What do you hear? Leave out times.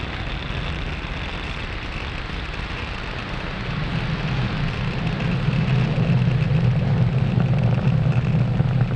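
A Falcon 9 rocket's nine Merlin 1D first-stage engines burning in ascent, heard from the ground as a steady low rumble.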